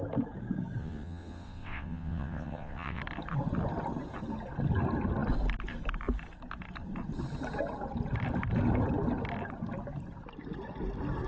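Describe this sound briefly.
Underwater sound heard through an action camera's housing: scuba breathing.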